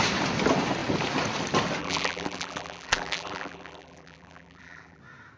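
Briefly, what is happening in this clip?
A loud blast.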